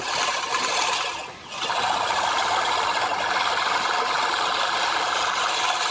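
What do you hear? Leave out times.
Manual push reel mower cutting wet grass.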